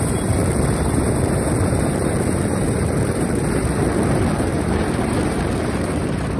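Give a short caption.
Freewing L-39's 80mm electric ducted fan, driven by a brushless outrunner motor, running steadily with a loud rush of air.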